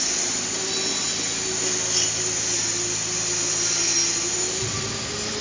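Steady machine noise, a continuous hum and high hiss with a held tone, with a light clink about two seconds in.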